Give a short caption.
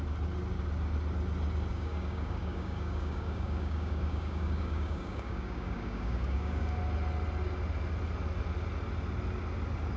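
Heavy diesel engines of earthmoving machinery running steadily at a low pitch.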